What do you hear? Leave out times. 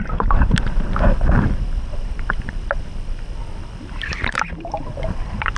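Seawater sloshing and splashing around a camera as it goes into the sea, with gurgling and sharp slaps of water.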